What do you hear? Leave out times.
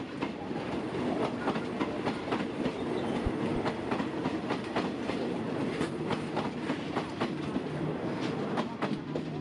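Passenger coaches of a locomotive-hauled train rolling past close by. There is a steady rumble and a continuous run of sharp wheel clicks as the wheels cross rail joints.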